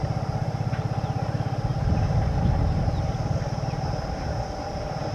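WAP-4 electric locomotive and its passenger coaches approaching: a low rumble with a steady hum over it.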